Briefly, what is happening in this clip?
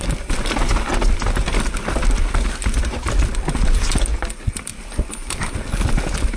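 Mountain bike descending a rough trail at speed, its tyres and frame clattering over the ground in a rapid, irregular string of knocks, with wind rumbling on the microphone.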